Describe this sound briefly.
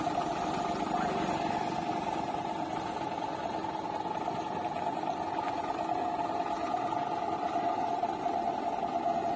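Hind combine harvester's diesel engine running steadily as the machine drives, a constant mechanical drone.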